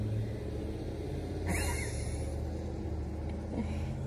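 Steady low engine drone of motor vehicle traffic, with a short high hiss about one and a half seconds in.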